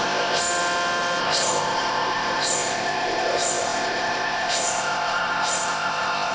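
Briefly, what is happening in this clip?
Forging machine running: a steady whine made of several high tones.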